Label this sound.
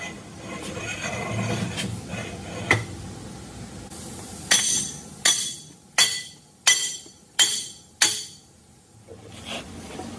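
impact wrench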